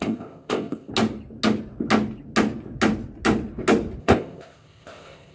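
Hammer blows on timber formwork, about two a second, ten or so strikes that stop about four seconds in.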